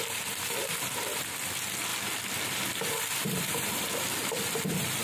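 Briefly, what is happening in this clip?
Chopped onions sizzling steadily in hot oil in a nonstick wok.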